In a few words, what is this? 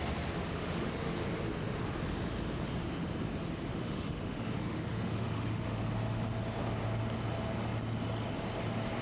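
engine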